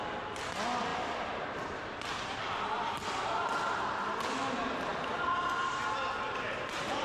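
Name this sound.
badminton racket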